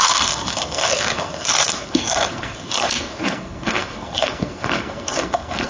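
A loud crunching bite into a crisp, spiral-cut fried snack on a skewer, then steady crunchy chewing at about two crunches a second that gradually gets quieter. The crunch is the sound of a very crisp, hard-fried pastry that crackles under the teeth.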